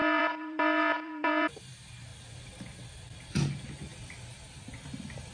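Three short buzzer-like beeps, then a tap running into a bathroom sink as a plastic surgical drain bottle is rinsed by hand, with one sharp knock a little past halfway and small plastic clicks after it.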